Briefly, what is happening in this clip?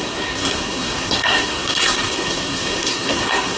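A metal spoon stirring curd into a wet, thick mix in an earthenware pot, with soft squelching and a few sharp clicks of the spoon against the pot.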